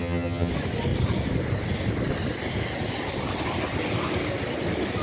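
Steady rushing noise of rain and traffic on a wet city street, with a restless low rumble from wind on the microphone.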